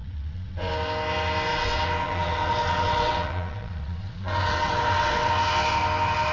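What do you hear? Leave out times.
Diesel locomotive air horn sounding on an approaching BNSF intermodal train.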